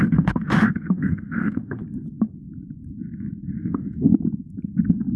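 Muffled sloshing and rumbling of seawater moving around a phone microphone held underwater in shallow water, with scattered clicks and knocks as a metal rod probes among the coral.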